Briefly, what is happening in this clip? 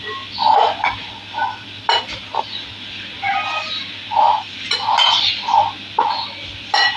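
A metal spoon stirring chopped vegetables and spices in a glass bowl.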